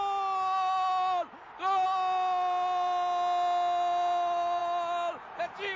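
A sportscaster's drawn-out goal cry, a shouted "gooool" held on one high note. It breaks off once, a little under one and a half seconds in, then holds again for about three and a half seconds, sagging slightly in pitch.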